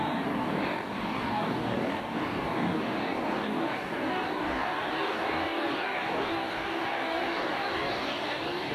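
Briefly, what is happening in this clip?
Four speedway bikes' 500cc single-cylinder, methanol-fuelled engines racing.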